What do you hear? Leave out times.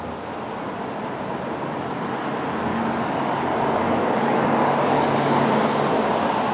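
A road vehicle passing on a nearby street.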